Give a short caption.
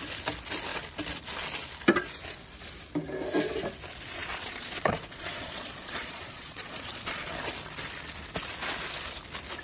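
Food frying in hot oil: a steady sizzle thick with crackles that sets in suddenly, with a few sharper pops.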